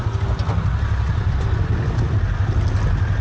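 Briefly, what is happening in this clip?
Engine of a small off-road 4x4 running steadily as it drives over a rough dirt track, heard from inside the cab.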